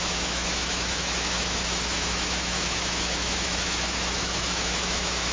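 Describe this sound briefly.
Steady hiss with a low, constant hum, the bare noise floor of the audio feed.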